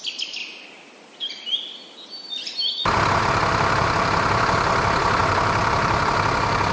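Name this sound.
birds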